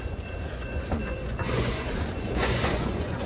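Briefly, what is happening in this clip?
Puffing Billy narrow-gauge steam locomotive moving slowly past at close range.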